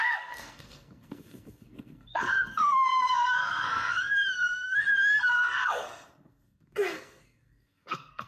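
A woman screaming with delight: a short squeal at the start, then one long high-pitched scream held for about three and a half seconds, and a brief falling cry a little later.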